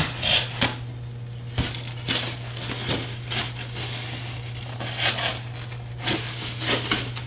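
Hobby knife blade cutting through foam board in a series of short scratchy strokes, one or two a second, as the cut is pushed all the way through the board.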